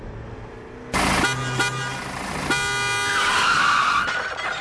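Car engine running, then a car horn blaring loudly from about a second in and sounding again in the middle, with a squealing tone over it, as in a road-collision sequence; it fades near the end.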